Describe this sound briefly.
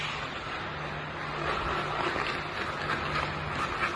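Ice hockey skates carving and scraping on rink ice: a steady hiss with scrapes at each stride and turn, over a low steady hum.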